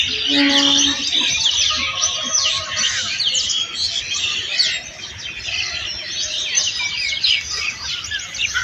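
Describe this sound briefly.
Many small birds chirping and twittering together in a continuous dense chorus of quick high notes.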